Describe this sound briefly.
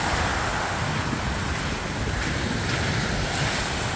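Small ocean waves breaking and washing up a sandy beach.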